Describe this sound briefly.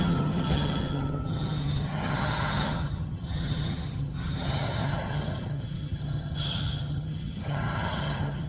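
Heavy, slow breathing.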